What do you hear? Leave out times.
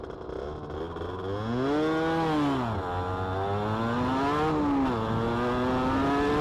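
Derbi 50cc two-stroke motorcycle engine revving up through the gears, its pitch climbing and dropping at each shift.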